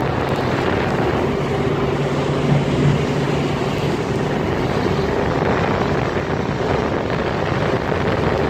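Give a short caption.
Steady rush of heavy rain and wind, with a vehicle's engine drone underneath that shifts a little in pitch now and then.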